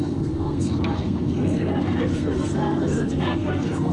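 Steady low hum of an aerial tramway cabin in motion, with passengers' voices talking indistinctly over it.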